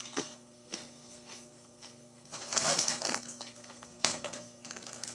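Crunchy rice crackers being chewed, then the snack's packaging rustling and crinkling as it is handled, with a few sharp clicks; the rustle about two and a half seconds in is the loudest part.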